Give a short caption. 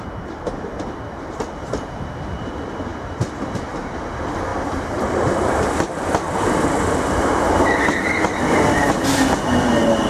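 Irish Rail 8300-class DART electric multiple unit arriving and running past at slowing speed, its wheels clicking over the rail joints. It grows louder as it draws close, with brief wheel squeals and a whine that falls in pitch as the train slows.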